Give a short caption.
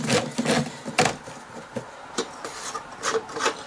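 A plastic gas can and its flexible spout being handled, and the engine's plastic fuel-tank cap unscrewed.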